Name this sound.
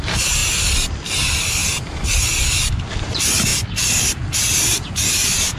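spray can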